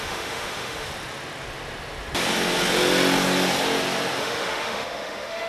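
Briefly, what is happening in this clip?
City street traffic noise.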